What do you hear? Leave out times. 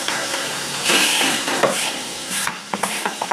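Wooden chair being handled and knocked against a concrete floor.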